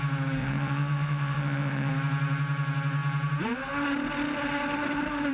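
Twin brushed electric motors of a radio-controlled racing boat whining steadily, with a fast, even pulsing. About three and a half seconds in, the whine quickly rises to a higher pitch as the throttle is opened, and holds there.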